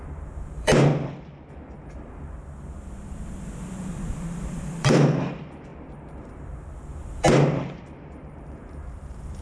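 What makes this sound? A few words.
rifle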